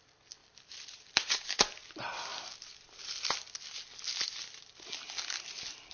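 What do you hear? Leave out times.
A heavily taped parcel being cut and torn open: crinkling and tearing of fibre-reinforced packing tape and wrapping.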